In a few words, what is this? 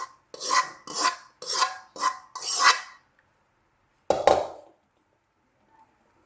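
utensil scraping pan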